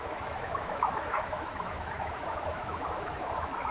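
Shallow stream water running over rocks, a steady babble.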